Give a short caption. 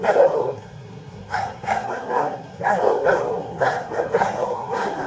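Many shelter dogs barking and yipping continuously, the barks overlapping into a constant din, over a steady low hum.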